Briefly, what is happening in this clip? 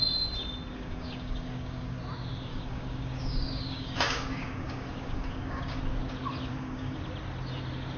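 Birds chirping with short falling calls, again and again, over a steady low hum.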